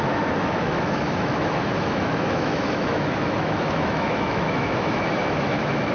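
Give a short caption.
Renfe Cercanías Civia electric train moving along the platform: a steady, loud rumble and hiss of wheels and motors, with a faint steady whine.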